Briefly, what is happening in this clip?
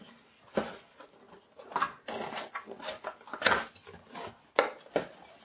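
Small cardboard accessory box being handled and its flaps pulled open: scattered knocks and cardboard rustling, with the loose metal screws and parts inside clattering.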